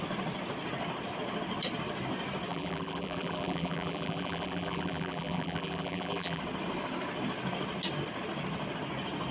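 Blue PCB-mounted relays on a home-automation board clicking as loads are switched on and off from a phone app: three sharp clicks, one about one and a half seconds in and two more a second and a half apart later on, over a steady background noise.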